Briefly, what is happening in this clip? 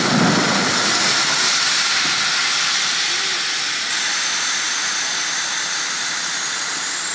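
Airbus A330 door evacuation slide inflating.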